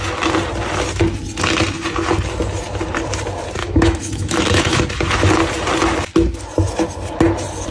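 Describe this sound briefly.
Blocks of dyed gym chalk being crushed and crumbled in bare hands: dense, irregular crunching and crackling as the chalk breaks and falls apart into powder.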